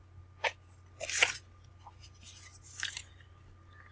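Pages of a paperback guidebook being flipped by hand: a few short paper rustles and flicks.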